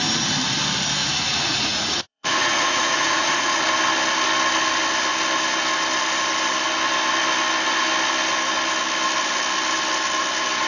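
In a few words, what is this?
grinder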